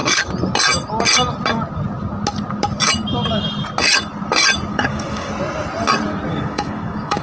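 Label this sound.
fish scaling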